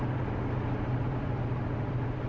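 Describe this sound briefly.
Steady road noise of a car cruising at highway speed, heard from inside the cabin: a constant low drone with tyre hiss over it, unchanging throughout.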